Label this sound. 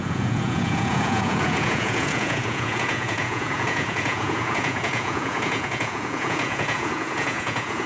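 train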